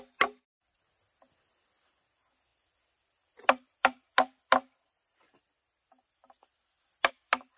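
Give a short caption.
Bamboo being chopped with a blade in quick bursts of two to six blows, about eight bursts, each blow giving a short ringing knock. Insects buzz steadily and high-pitched behind.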